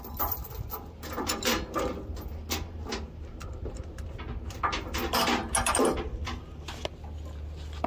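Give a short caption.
Steel tie-down chain rattling and clanking as it is handled and hooked between the trailer and the truck.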